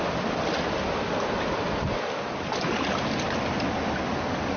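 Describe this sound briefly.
Kern River, running high, rushing steadily past granite boulders along the bank.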